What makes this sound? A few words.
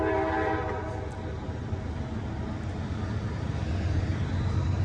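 train horn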